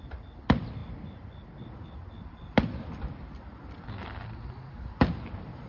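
Aerial fireworks shells bursting: three sharp bangs about two seconds apart, and a fourth right at the end.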